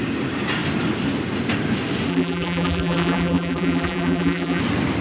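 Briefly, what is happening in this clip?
Double-stack intermodal train's container well cars rolling past at a grade crossing: a steady loud rumble with wheels clicking over the rails.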